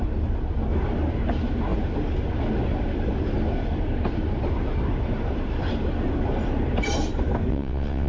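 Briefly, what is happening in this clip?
Class 205 'Thumper' diesel-electric multiple unit on the move, its English Electric four-cylinder diesel engine and running gear giving a steady, loud low rumble. About half a dozen short, high-pitched squeaks from the wheels on the rails are scattered through it.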